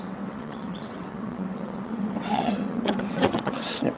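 Hands handling small tools and materials at a work surface: rustling, scraping and a few sharp clicks starting about halfway through, over a steady low hum with faint high chirps in the background.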